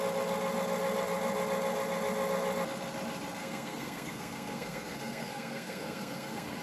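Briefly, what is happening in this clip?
Plastic recycling machinery running: a steady motor hum with a few held tones from the pellet-making extruder.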